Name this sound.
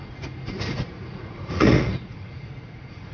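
squeak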